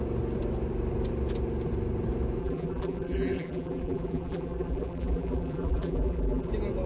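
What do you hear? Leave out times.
Car engine running, a steady low hum heard from inside the cabin. A few short voice sounds come over it.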